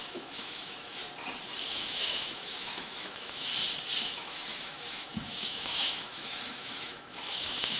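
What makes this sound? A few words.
hula hoop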